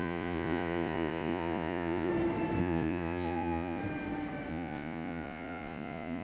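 Interior running sound of a Hankyu 7000 series car, heard above the motor bogie: a low rumble of wheels on rail, with a whine of several tones from the traction motors and gears. The whine falls slowly and steadily in pitch as the train slows, with a few faint clicks.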